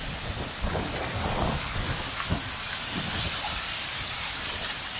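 Steady outdoor hiss of background ambience, with a few faint ticks and no clear bird call.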